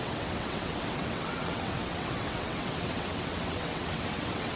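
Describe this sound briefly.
Waterfall.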